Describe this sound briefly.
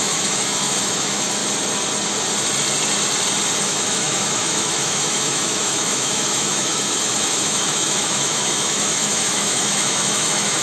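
Band sawmill running steadily, its band blade cutting lengthwise through a mahogany log.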